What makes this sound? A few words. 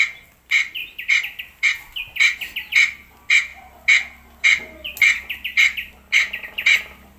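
animal call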